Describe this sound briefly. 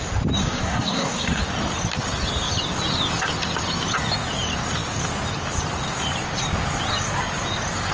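Outdoor ambience.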